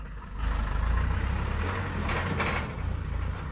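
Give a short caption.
Diesel engine of an SML light truck labouring as it pulls away up a rough stony road.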